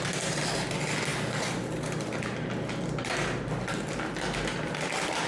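Scissors cutting open a brown paper mailer envelope: a quick run of small snips with paper crinkling. Near the end the paper rustles louder as a box is pulled out of it.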